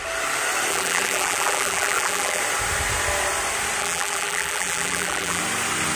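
Corded NRT Pro JS80HD jigsaw running steadily as its blade saws through a teak board. It comes in just after the start and holds an even level throughout the cut.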